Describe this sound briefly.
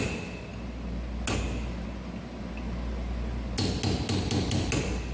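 Hammer striking a chisel set against an old pinion seal in a Dana 30 axle housing, metal on metal with a short ring.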